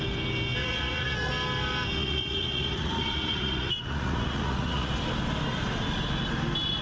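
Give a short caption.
Busy city street traffic.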